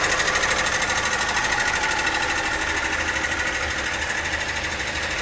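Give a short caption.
Opel Insignia A diesel engine running with a fast, steady mechanical clatter, which the mechanic takes as the sign of a slack timing chain close to snapping and of the engine running a little rough.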